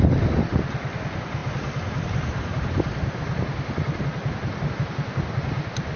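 Floodwater rushing over and through a low, nearly submerged bridge, a steady roar of water mixed with wind buffeting the microphone.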